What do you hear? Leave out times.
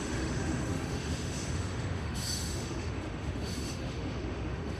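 CSX freight train's covered hopper cars rolling past at a grade crossing.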